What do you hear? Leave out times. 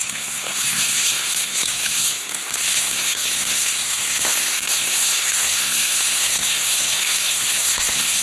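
Whole rainbow trout frying in a pan over a campfire: a steady high sizzle with scattered sharp pops.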